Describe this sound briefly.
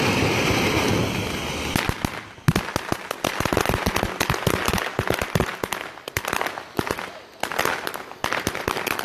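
Ground fountain fireworks spraying sparks.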